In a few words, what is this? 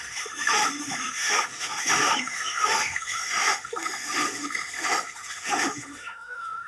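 water splashing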